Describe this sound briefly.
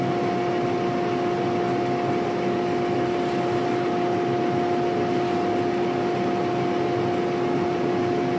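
Bench motor running a steel wire wheel that scrubs annealing fire scale off a brass trombone brace tube, with a steady hum. After a sudden break to near silence, another bench polishing wheel runs with a steady hum and hiss as the tube is worked against it.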